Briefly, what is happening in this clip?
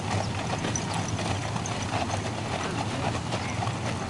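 Hooves of a four-pony carriage team walking on an arena surface, giving a steady irregular clopping.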